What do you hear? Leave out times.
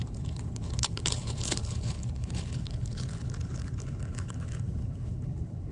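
Handling sounds of an AeroPress coffee maker being assembled on a wooden picnic table.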